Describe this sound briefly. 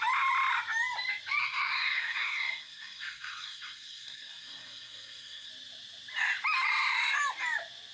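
Caged decoy red junglefowl roosters crowing.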